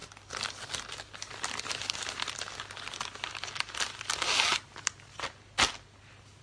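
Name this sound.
packaging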